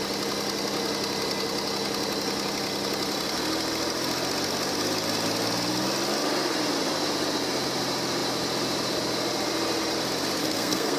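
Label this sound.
car engine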